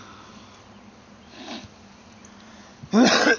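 A man coughs twice in quick succession, a little over two and a half seconds in, each cough harsh and wheezy.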